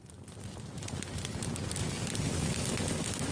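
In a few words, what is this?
crackling noise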